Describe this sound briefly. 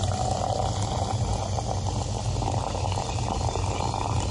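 Sparkling water poured into a glass jar over ice and frozen grapes, the carbonation fizzing with a steady fine crackle.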